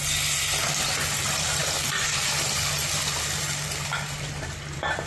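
Cooked white peas tipped from a steel pressure cooker into a hot clay pot of fried masala, sizzling with a steady hiss. A few sharp knocks come from the wooden spoon scraping the peas out.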